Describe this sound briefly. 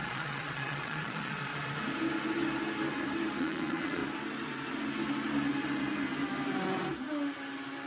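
High-speed countertop blender running, blending almonds and coconut meat with coconut water into a thick mix.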